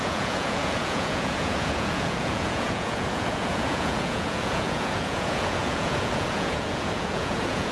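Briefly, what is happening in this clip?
Steady rushing of a broad waterfall and rapids pouring over rock, one continuous wash of water noise.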